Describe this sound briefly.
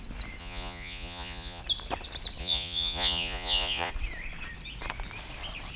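Songbirds singing in woodland.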